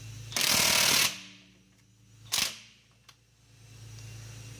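Cordless impact wrench hammering on a seized lug bolt: a loud rattle of just under a second, then a second short burst about two and a half seconds in.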